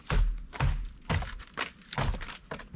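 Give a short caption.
A 1999 Jeep Grand Cherokee's door trim panel being slapped onto the door, about eight thumps spaced unevenly, pressing its new retaining clips into place.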